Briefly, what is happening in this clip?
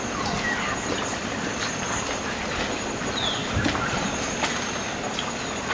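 Forest ambience: a steady high-pitched hum with scattered short chirps and faint clicks.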